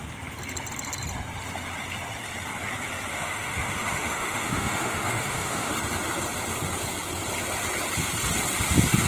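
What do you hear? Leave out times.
Fountain running: a ring of arching water jets and a central spout splashing into the basin, a steady rush of falling water.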